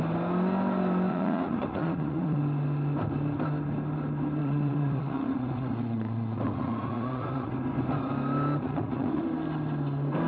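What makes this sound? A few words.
rally car engine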